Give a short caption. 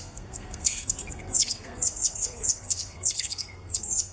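Cotton-top tamarins chirping: rapid runs of short, very high-pitched falling chirps in bouts.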